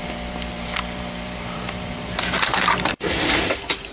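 A steady low hum with a single faint click about a second in and a short burst of rustling noise near the end, then an abrupt break in the sound.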